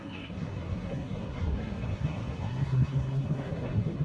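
Steady road traffic of cars, motorcycles and auto-rickshaws, with a louder pass about two and a half seconds in. Near the end a suburban electric multiple-unit train begins rolling by on the neighbouring track.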